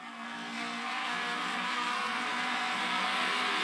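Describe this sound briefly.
A pack of Japanese autorace motorcycles with 600cc two-cylinder engines running laps on the oval at speed.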